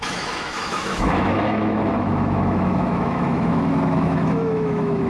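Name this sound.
car engine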